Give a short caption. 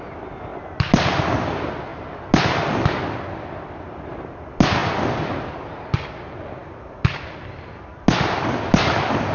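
Fireworks display.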